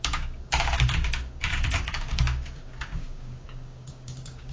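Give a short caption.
Typing on a computer keyboard in quick bursts of keystrokes.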